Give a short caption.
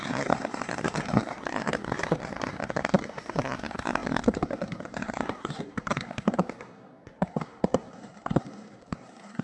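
Massed bottle rockets and other fireworks going off together, set off by a burning trough of kerosene-soaked newspaper.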